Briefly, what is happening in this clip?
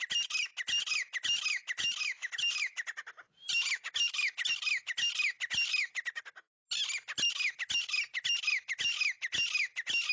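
Francolin calling: a rapid run of shrill repeated notes, each note falling in pitch, in about five bouts with brief breaks between them.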